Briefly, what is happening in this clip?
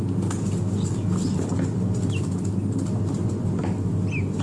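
Ducklings peeping: many short, high chirps scattered throughout, over a steady low hum.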